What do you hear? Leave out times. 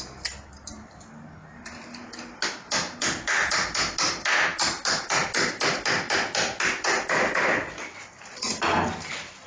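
Hammer blows against the frame of a balcony door being fitted: irregular strikes.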